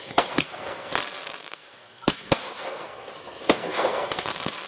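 Fireworks going off: sharp bangs, mostly in close pairs, about every second and a half, then a quick run of crackling near the end.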